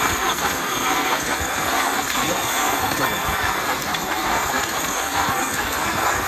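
Belladonna plaster perforating machine running, its gears, chain drive and rollers making a steady, dense clatter.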